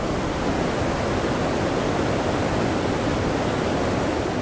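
Steady, even rush of the Gullfoss waterfall, a large volume of water falling into a canyon.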